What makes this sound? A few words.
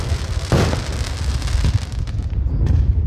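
fireworks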